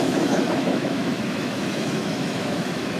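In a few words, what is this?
freight train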